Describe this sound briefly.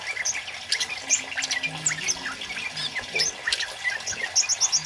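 Kemade songbird singing energetically: a continuous, rapid stream of short high chirps and twittering calls, with louder quick runs of notes now and then.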